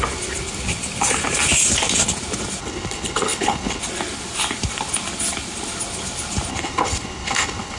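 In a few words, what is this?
dog puzzle toy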